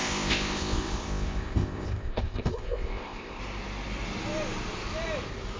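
Fire tanker's engine running, heard from inside the cab as a steady low rumble, with a few sharp clicks a little over one and a half seconds in.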